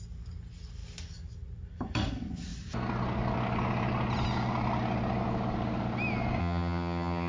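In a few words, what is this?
boat engine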